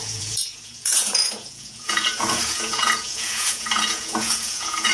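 A fork clinking and scraping against a glass serving plate while seasoned french fries are tossed, then the fries rustling as they are mixed by hand. The clinks are short and irregular.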